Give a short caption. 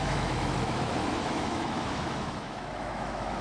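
Heavy lorries driving past on a wet road: diesel engines pulling with rising and falling revs and a steady hiss of tyres on wet tarmac.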